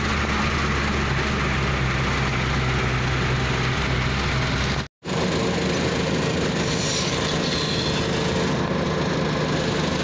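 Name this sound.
truck engine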